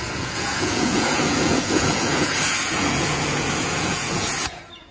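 High-pressure water jet from a pressure washer gun spraying a car, a steady loud hiss that cuts off suddenly near the end as the trigger is released.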